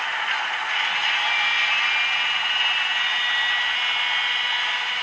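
The Piko sound decoder in an H0 model of a BR 232 diesel locomotive playing its simulated diesel-locomotive sound through the model's small loudspeaker: a steady, thin hiss with no bass, joined by a high steady whine about a second in.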